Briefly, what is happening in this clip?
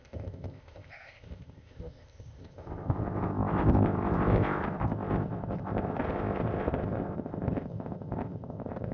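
Freshly shorn sheep bleating as the flock runs out of the pen, over a loud, uneven rushing noise from the moving flock and the open air.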